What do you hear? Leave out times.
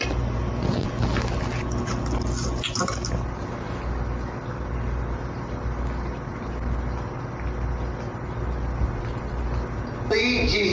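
Candy packaging being opened and handled.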